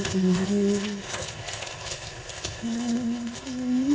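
A woman humming a tune in held notes, a few phrases about a second each, stepping up in pitch near the end, over the faint fast ticking of a sewing machine needle doing free-motion embroidery stitches.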